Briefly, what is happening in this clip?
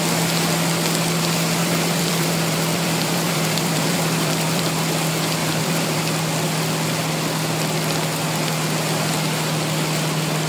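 A car driving on a wet road in heavy rain, heard from inside the cabin: a steady engine drone under the hiss of rain and tyre spray.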